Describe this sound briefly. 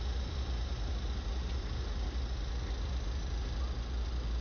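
Steady, loud low rumble of flight-deck noise in a Boeing 737-300 on final approach, from the airflow and the engines, with a few faint steady high tones above it.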